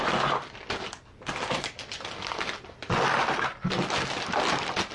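Plastic fishing-lure packages crinkling and rustling in irregular bursts as a hand rummages through a heap of them and pulls packs out.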